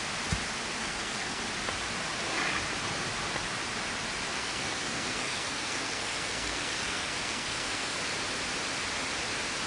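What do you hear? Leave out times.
Wood fire burning in a clay oven.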